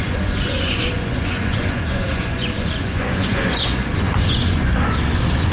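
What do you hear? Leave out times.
Small birds chirping over and over in short high calls.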